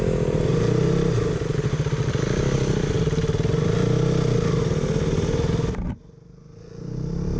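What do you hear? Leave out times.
KTM RC sport motorcycle's single-cylinder engine running under way with throttle changes.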